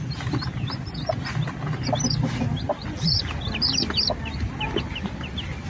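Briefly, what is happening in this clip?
Native chicken chicks peeping over and over in short, high cheeps.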